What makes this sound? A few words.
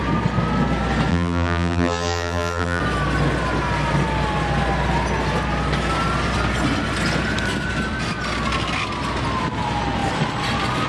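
siren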